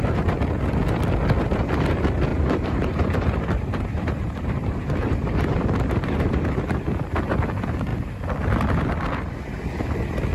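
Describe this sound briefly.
Steam-hauled train running along the track, heard from an open carriage window: a steady, loud noise of the wheels and the moving train.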